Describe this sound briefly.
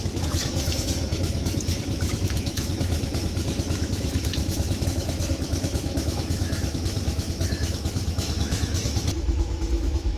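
An engine running steadily, with a dense low rumble.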